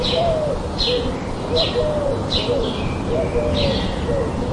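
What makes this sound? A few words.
bird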